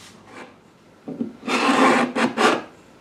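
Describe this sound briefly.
Small upholstery hammer driving tacks through artificial leather into a wooden slip-seat frame.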